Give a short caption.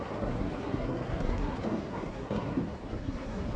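Dog sled running along a snowy trail: a steady scrape and rattle from the runners and sled frame, with wind rumbling on the microphone.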